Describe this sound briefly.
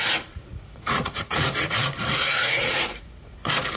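A plastic scraper scraping thick frost off the inside wall of a freezer.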